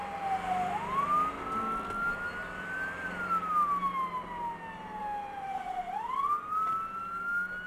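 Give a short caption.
Fire-rescue vehicle's siren on wail, heard from inside the vehicle.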